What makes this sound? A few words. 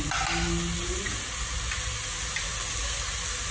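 frying food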